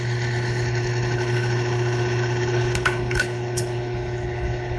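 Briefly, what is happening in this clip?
Ceiling fan running with a steady electrical motor hum.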